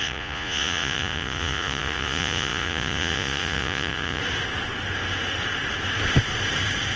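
Wind rushing over the microphone while a ski paraglider lands on skis and slides along the snow, with a steady low rumble and hiss. One sharp knock about six seconds in.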